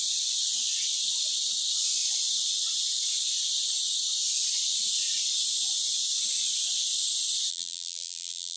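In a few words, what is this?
insects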